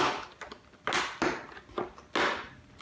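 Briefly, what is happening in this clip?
Perforated cardboard door of an advent calendar being pushed in and torn open by fingers: a series of about seven short, sharp cardboard tears and cracks, each fading quickly.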